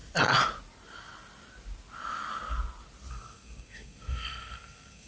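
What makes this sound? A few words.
breath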